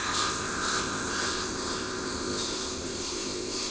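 Bench buffing wheel's electric motor running with a steady hum while a small steel pin is held against the spinning wheel to polish it.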